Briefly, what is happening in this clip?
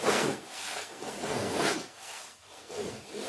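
A padded fabric fishing-rod case being handled and shifted, its fabric rubbing and rustling.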